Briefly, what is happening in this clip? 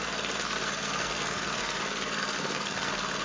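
An engine running steadily at a constant pitch, with no change in speed.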